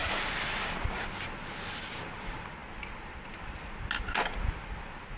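Paper rustling and sliding as a lined notebook is moved into place on a desk. A couple of sharp clicks follow a little after four seconds in.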